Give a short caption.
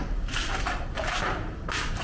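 Footsteps crunching and scuffing over fallen plaster and debris on a hard floor, an irregular run of short clicks and crunches with a few sharper knocks, in a reverberant empty building.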